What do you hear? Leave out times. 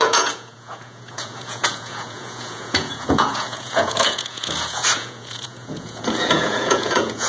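Irregular clinks, clicks and knocks of a glass mason jar being handled and set into the metal carriage of a homemade cylindrical screen printer, with rattles from its drawer-slide frame.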